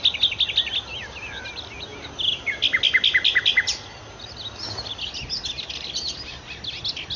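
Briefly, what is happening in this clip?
Sikatan londo songbird singing in separate phrases with pauses between them.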